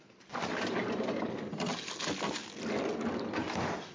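Clear plastic bag crinkling and crackling as it is handled, starting about half a second in and continuing in a dense, irregular run of crackles.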